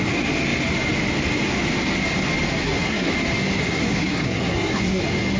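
Steady cabin noise of a parked Boeing 777-300ER during boarding: an even hiss and hum of the cabin air system, with a thin steady high whine and a low steady hum.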